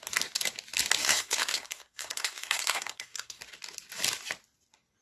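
Foil Pokémon booster pack wrapper crinkling as it is torn open and the cards are pulled out. It stops suddenly about four and a half seconds in.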